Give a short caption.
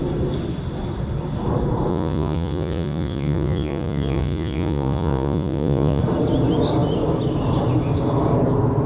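Outdoor ambience.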